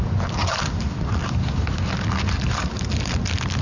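Clear plastic parts bag crinkling and crackling in gloved hands as it is handled, in scattered bursts that thicken near the end, over a steady low hum.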